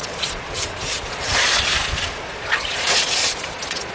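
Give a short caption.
A hand rubbing and washing wet mud off a stone, with a series of irregular wet swishes and scrapes.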